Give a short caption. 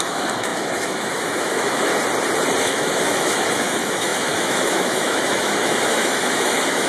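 Heavy rain and hail driving against window glass in a thunderstorm: a steady wash of noise with many sharp ticks of hailstones striking the panes.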